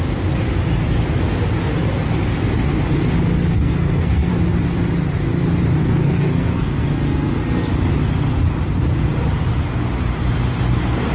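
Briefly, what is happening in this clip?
Steady rumble of distant engines and traffic.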